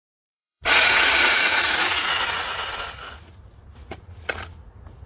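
Corded reciprocating saw running on a newly wired GFCI outlet, showing that the outlet is live. It starts abruptly about half a second in and winds down over the next two to three seconds, followed by a few light clicks.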